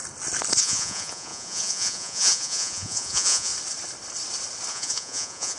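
Irregular crunching and rustling of dry leaf litter and wood-chip mulch underfoot as a person walks, with leaves of low branches brushing past.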